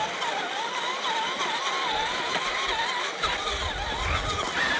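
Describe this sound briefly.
Electric motor and gearbox of a 1/10-scale radio-controlled trail truck whining, the pitch wavering up and down with the throttle.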